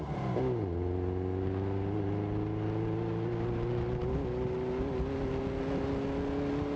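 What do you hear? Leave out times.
Air-cooled VW flat-four engine of a Class 11 Baja Bug race car, heard from inside the car. It idles steadily.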